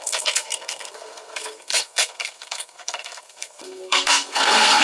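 Wood and tools being handled on a shop bench: a run of sharp clicks and knocks as pieces are picked up and set down, then a rushing burst lasting about a second near the end.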